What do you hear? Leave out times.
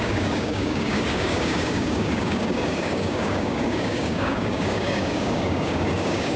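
Double-stack container train's well cars rolling past: a steady rumble of steel wheels on rail with clickety-clack over the joints.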